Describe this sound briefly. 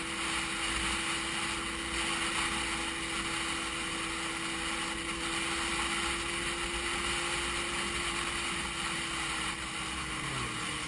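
Motorcycle engine running at steady road speed under heavy wind and road noise on a bike-mounted camera.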